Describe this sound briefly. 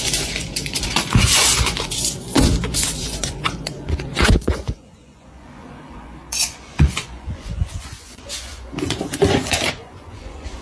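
Kitchen handling sounds: a series of sharp knocks and clatters of dishes and packaging, with rustling in between. After a brief near-silent break, eggs are cracked into a glass bowl.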